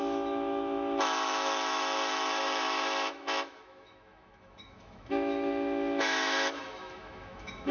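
Nathan M5 five-chime air horn on the EMD F7A locomotive Clinchfield 800 sounding for a grade crossing: a long blast of about three seconds that grows fuller about half a second in, a very short toot, a pause filled with the locomotive's low diesel rumble, then a second blast of over a second and a third starting near the end.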